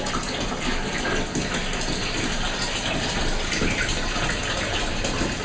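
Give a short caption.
Water running from a bath mixer tap into a part-filled bathtub, a steady gushing splash.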